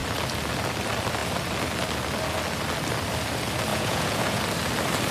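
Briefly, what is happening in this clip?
Heavy rain falling steadily on a street and pavement.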